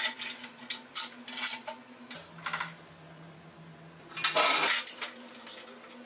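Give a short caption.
Metal clinking and clanking as a homemade steel screw clamp is handled and clamped onto steel plate and square tubing on a steel welding table.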